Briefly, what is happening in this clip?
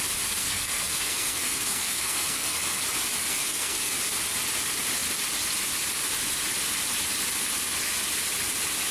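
Heavy rain falling steadily on leaves and a wet paved path, with water running off a roof edge.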